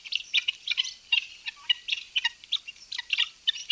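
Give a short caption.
Birds chirping.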